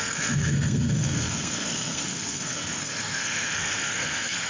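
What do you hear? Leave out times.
Steady rain in a thunderstorm.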